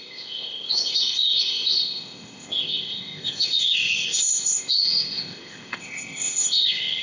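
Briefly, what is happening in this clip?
Small garden songbirds calling and singing: repeated bursts of high chirps, twitters and short trills, some overlapping, separated by brief pauses.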